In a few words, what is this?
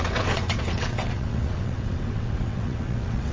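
balloon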